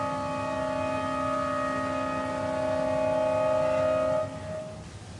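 One long blast of a multi-note horn: several steady tones sounding together as a chord for about five seconds, then cutting off, over a low steady rumble.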